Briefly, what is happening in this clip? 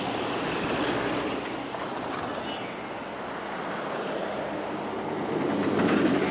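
A line of off-road 4x4s and trophy-raid trucks on big mud tyres driving past one after another on asphalt, engines running and tyres rushing.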